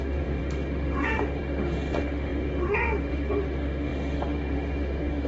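Domestic cat meowing twice, two short calls nearly two seconds apart.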